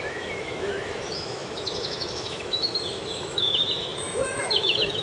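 Small songbirds chirping, with several short, high trilled phrases in the second half, over a steady outdoor background hiss.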